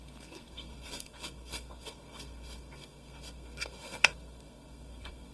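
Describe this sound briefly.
Ceramic dishes being handled and set down on a kitchen counter: scattered light knocks and clinks.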